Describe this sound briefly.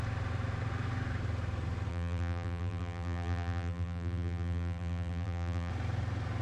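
Ski-Doo Expedition SE snowmobile running steadily while riding along a snow trail, heard from the sled itself: a loud, even low drone with a steady engine tone whose pitch shifts slightly a few times as the throttle changes.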